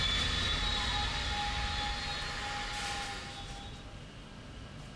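London Underground Jubilee line train at a station platform: a deep rumble with steady high-pitched whines. The whines end about four seconds in, and the whole sound gradually fades.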